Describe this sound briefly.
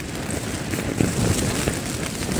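Wind and rain buffeting the microphone on an exposed ridge.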